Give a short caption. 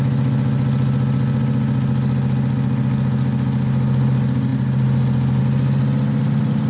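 Diesel railcar's underfloor engine running steadily, heard close up from beneath the carriage.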